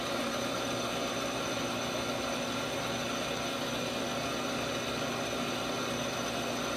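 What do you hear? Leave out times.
Metal lathe running steadily while turning down the outside diameter of a steel shotgun barrel, a constant motor and gear whine with the noise of the cut.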